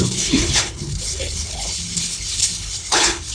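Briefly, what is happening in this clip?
Noodles sizzling in a wok as a metal spatula stirs and tosses them, with a few sharp scrapes and clanks of the spatula against the pan.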